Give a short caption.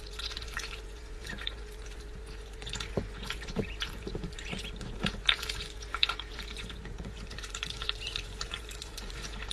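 Ducklings dabbling in a small water dish.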